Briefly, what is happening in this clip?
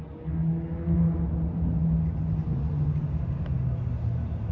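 A car engine running at low revs.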